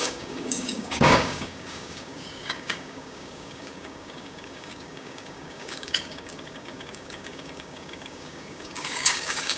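A few light taps and clicks against near silence, with one sharper knock about a second in and a short cluster of clicks near the end.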